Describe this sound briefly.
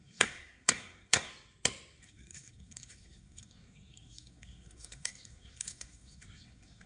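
Chef's knife on a wooden log chopping block.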